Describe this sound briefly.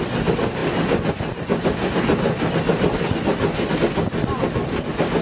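Steam locomotive running along the line, heard from its cab: a steady, loud mix of engine and wheel-on-rail noise.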